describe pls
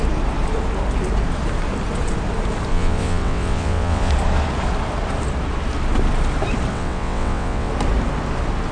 Soundscapes > Urban
Recorded 13:45 02/06/25 In front of a long building with different stores is this large parking lot. Shoppers arrive and park, walk in with their cart, or exit the stores and drive away. Mostly cars but a bit away is also a road with other traffic. It’s a bit windy this day. Zoom H5 recorder, track length cut otherwise unedited.